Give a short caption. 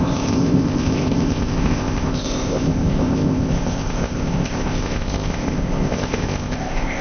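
Intercity coach at speed, heard from inside the cabin: a steady, loud engine drone with road and wind noise.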